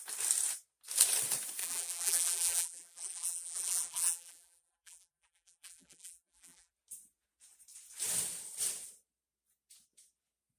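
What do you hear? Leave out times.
A cardboard box being unpacked.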